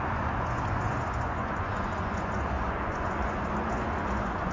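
Steady rushing noise with a low, steady hum beneath it.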